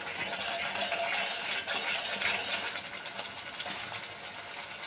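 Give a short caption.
Thick garlic chutney frying in oil in a non-stick kadhai: a steady sizzle and bubbling.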